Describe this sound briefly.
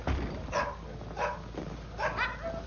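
A dog yelping several times in short calls that fall in pitch, over a steady low rumble.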